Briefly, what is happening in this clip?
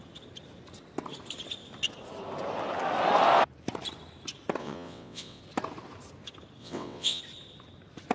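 Tennis rally on a hard court.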